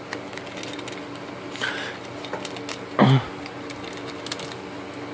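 Light clicks and taps of a die-cast toy monster truck being handled and turned over in the hands, over a faint steady hum. A short tone falling in pitch, the loudest sound, comes a little past halfway.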